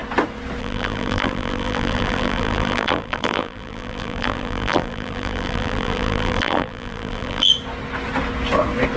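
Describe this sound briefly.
Plastic milk crates knocking and clattering as they are lifted, set down and stacked, a dozen or so short knocks over a steady low hum.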